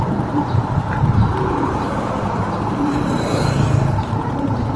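Road traffic on a city street: vehicles passing, heard as a steady, fluctuating wash of engine and tyre noise.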